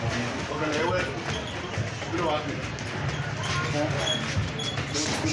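Scattered thuds from boxers sparring in a ring, under background voices of onlookers, with two sharp impacts close together near the end.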